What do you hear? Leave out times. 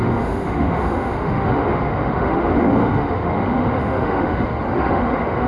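Electric commuter train running along the line, heard from inside the front car just behind the driver's cab.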